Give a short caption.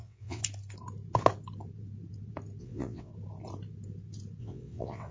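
Close-up biting and chewing of chunks of dry clay: many short, sharp crunches and crumbly chewing sounds, over a steady low hum.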